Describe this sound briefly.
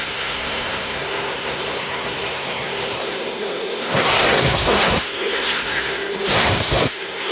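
Vacuum cleaner running steadily with a constant whine, while a steam-vacuum nozzle on a steam cleaner lets out about ten short, loud hisses of steam at uneven intervals.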